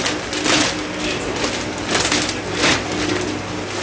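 Large uninflated foil (mylar) dolphin balloon crinkling and rustling as it is unfolded and shaken out by hand, an irregular run of crackles.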